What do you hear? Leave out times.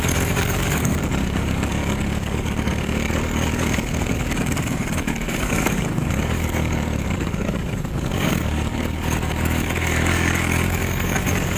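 Motorcycle riding along a wet street: the engine runs steadily under heavy wind noise on the microphone, with tyre noise from the wet road.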